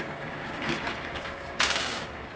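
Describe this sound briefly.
Screwdriver clicking and scraping against the plastic hub of a small ceiling fan as its blade screws are undone.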